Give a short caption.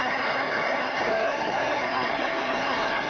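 Large-scale model train running past on its track: a steady mechanical whirring hum with a few held tones.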